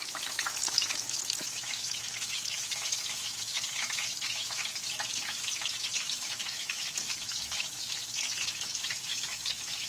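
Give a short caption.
Battered cauliflower florets deep-frying in hot oil.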